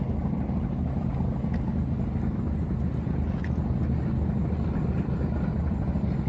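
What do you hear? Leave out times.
A steady, loud low engine rumble with a few faint ticks.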